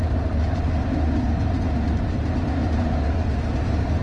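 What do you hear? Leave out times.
MAN 4x4 truck driving at motorway speed: a steady, loud rumble of engine, tyres and wind, picked up by a camera on a pole above the cab roof.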